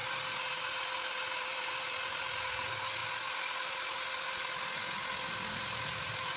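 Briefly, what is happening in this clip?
Electric drill running steadily with a motor whine, spinning a fishing float held on a wire in its chuck.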